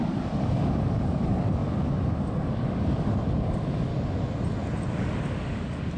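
Steady low rumble of wind buffeting the microphone over the wash of breaking ocean surf.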